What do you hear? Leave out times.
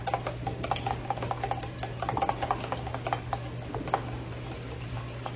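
A metal spoon stirring beaten eggs in a stainless steel mixing bowl.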